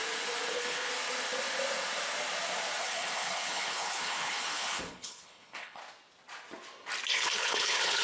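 A steady hiss that stops about five seconds in, a few soft knocks, then water poured from a jug splashing onto beetroots in a Cookeo multicooker's inner bowl from about seven seconds in.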